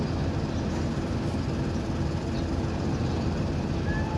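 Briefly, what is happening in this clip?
Injured domestic cat meowing while its wound is wiped with a tissue.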